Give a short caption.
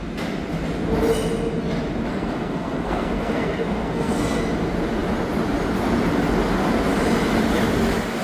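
New York City subway F train pulling into an underground station and running along the platform.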